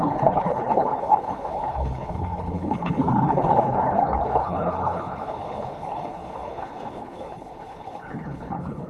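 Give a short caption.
Scuba diver's regulator breathing heard underwater.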